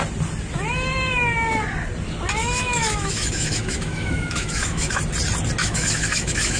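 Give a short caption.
A cat meowing.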